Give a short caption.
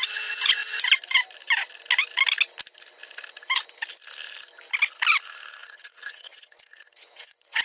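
Metal parts and hand tools clinking, scraping and clattering as a fixture is clamped onto a milling machine table.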